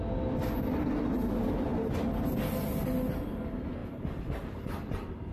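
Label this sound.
freight train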